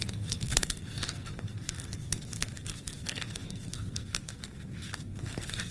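Stiff poster board fringe crinkling and rustling in irregular crackles as it is handled and curled, with one sharper click about half a second in.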